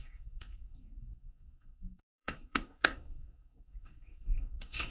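Trading cards being handled on a table: a few sharp clicks and taps as cards are set down and sorted, with a brief rustle near the end.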